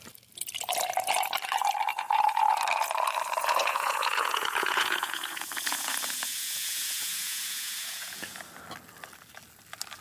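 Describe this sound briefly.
Carbonated orange soda poured from a plastic bottle into a glass of ice, the pour rising in pitch as the glass fills.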